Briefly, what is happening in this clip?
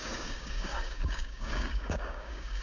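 Sea water splashing and sloshing around a longboard as a surfer paddles it prone, hands stroking through the water, over a steady low rumble.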